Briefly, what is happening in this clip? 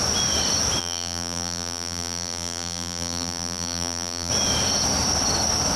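Crickets trilling in a steady, continuous high-pitched chorus, with scattered faint short chirps.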